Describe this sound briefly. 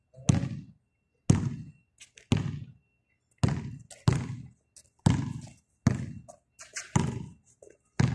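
A basketball being dribbled on a concrete court.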